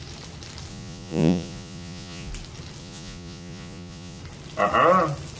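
Sausages and meat sizzling steadily on the domed grill plate of a tabletop hotpot-and-grill pan. A short hummed "mmm" comes about one and a half seconds in, and a louder voiced exclamation near the end.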